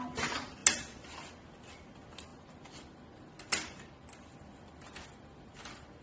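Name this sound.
sewing machine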